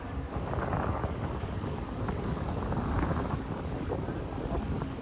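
Wind buffeting the microphone over a steady low rumble of dockside machinery, with a few faint ticks.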